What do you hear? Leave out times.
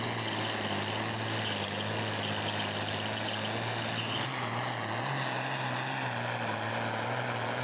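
Pulling tractor and truck engines running hard under load while dragging a weight sled, in several clips cut together.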